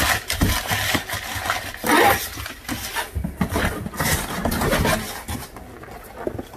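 Cardboard boxes being handled: rustling, scraping and knocking against one another as hands rummage inside a shipping carton, with the loudest scrape about two seconds in and quieter toward the end.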